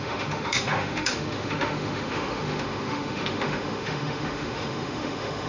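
Front-loading washing machine tumbling a load of backpacks in water: a steady motor hum from the turning drum, with a couple of sharp clicks about half a second in as the load knocks against the drum.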